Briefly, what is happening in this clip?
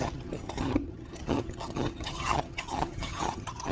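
A person biting and chewing a block of ice frozen in a plastic bottle: a dense, unbroken run of crunches and cracks.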